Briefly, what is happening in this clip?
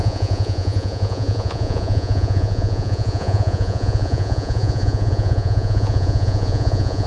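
Yamaha FZ25's freshly rebuilt 249 cc single-cylinder engine running steadily under way on a rocky dirt track.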